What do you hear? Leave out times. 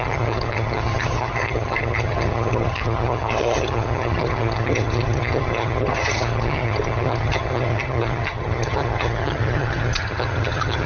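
Close-up eating sounds: wet chewing, smacking and slurping as strips of kelp and glass noodles are bitten and sucked in, many small mouth clicks in quick succession, over a steady low hum.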